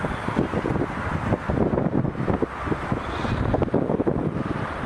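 Wind buffeting the microphone in uneven, rapid gusts over a low steady rumble from the demolition crane's engine.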